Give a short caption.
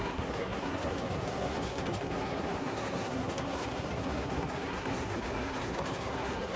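Dense, unbroken battle gunfire: rapid machine-gun fire with single pistol shots mixed in.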